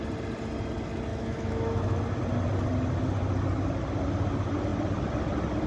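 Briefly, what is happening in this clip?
Class 43 HST power car diesel engine running as the train draws slowly into the platform.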